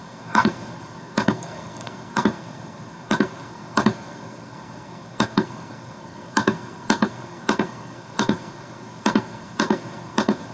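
Computer mouse clicking the buttons of an on-screen calculator as numbers are entered. The sharp clicks come irregularly, about one or two a second, many in quick pairs.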